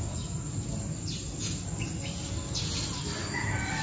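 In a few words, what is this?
rooster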